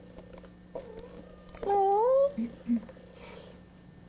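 Domestic cat meowing: one drawn-out meow, rising then falling, about two seconds in, after a fainter short call about a second in, followed by two short low sounds.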